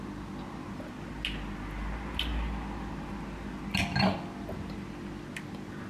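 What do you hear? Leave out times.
A few light clicks and knocks over quiet room tone.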